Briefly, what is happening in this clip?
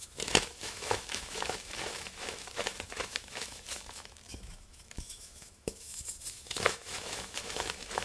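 Hands crushing and crumbling blocks of gym chalk in a tray of loose chalk powder: dry, crunchy crackling with scattered sharp snaps as pieces break apart.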